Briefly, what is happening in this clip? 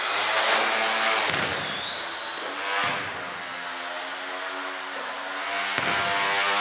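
Small electric motor and propeller of a Breeze Pro FP3 indoor foam 3D plane in flight in a gymnasium.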